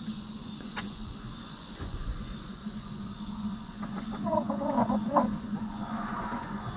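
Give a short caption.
Backyard hens clucking softly while settling to roost at dusk.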